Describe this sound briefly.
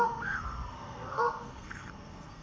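Waterfowl calling.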